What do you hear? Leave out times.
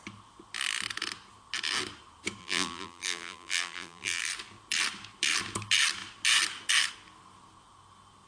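Metal clicking and rattling from a partly dismantled manual gearbox as its shafts and internal parts are worked by hand.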